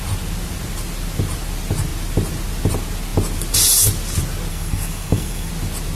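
A coloured pencil scratching faintly on paper in short strokes, with one longer, louder scratch about three and a half seconds in.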